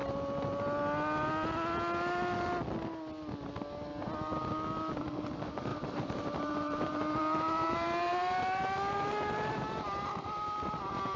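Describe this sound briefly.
2009 BMW S1000RR's inline-four engine at racing revs, its pitch climbing steadily under acceleration and falling back sharply several times with gear changes and braking.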